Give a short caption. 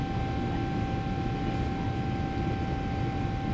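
Boeing 777-300ER's GE90-115B turbofan engine heard from inside the cabin at climb power: a loud, steady rush of engine and airflow with a constant high fan whine over it.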